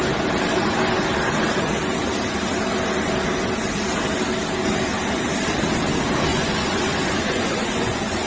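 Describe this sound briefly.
Automatic towel packing machine running: a steady, even mechanical noise with a faint low hum and no distinct clatter.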